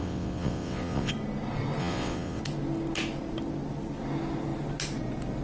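Small clicks and snaps from the Nokia 1616-2's housing parts being handled and pressed together. The two sharpest snaps come about two and a half and four and a half seconds in.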